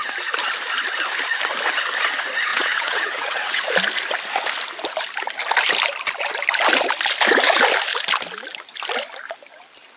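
Hooked pike thrashing and splashing at the water's surface beside an inflatable kayak, the splashing loudest and most broken from about six to nine seconds in, over a steady light water hiss at the start.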